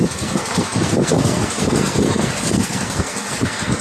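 Handling noise on a hand-held phone microphone: irregular low bumps and rumbles, several a second.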